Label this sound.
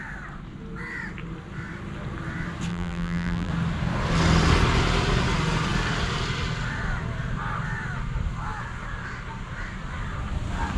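crow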